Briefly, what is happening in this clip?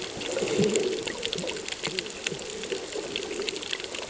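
Underwater sound through a submerged camera: a steady wash of moving water, dense with crackling clicks and a few louder pops.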